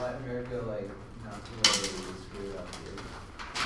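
Low, quiet male speech muttered in a classroom, with a sharp knock about two seconds in, like something set down hard on a desk.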